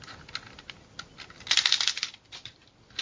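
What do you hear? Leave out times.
Small hard-plastic clicks from a Kamen Rider Build SG Full Bottle toy being handled, its cap turned in the fingers.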